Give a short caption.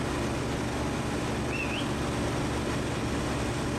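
Fire engines' diesel engines running steadily at pumping speed, a loud drone with a steady low hum, under an even rushing noise from the fire and water streams.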